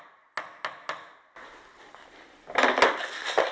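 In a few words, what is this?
hammer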